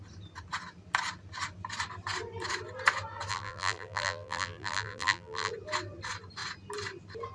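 A metal nut being turned by hand along the threaded shank of a motorcycle mirror bolt, giving a regular run of small scraping clicks, about four a second.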